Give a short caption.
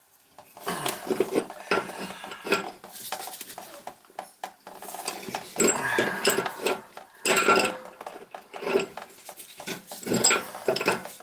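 Adjustable wrench clinking and scraping against the metal supply-line nut under a toilet tank as it is worked loose.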